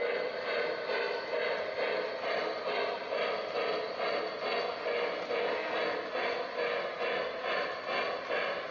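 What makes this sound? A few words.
model steam locomotive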